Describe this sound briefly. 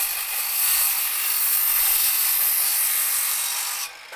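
Handheld circular saw cutting through a short piece of wooden trim.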